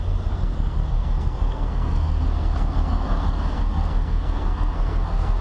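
Heavy truck diesel engine running steadily, a low, even drone.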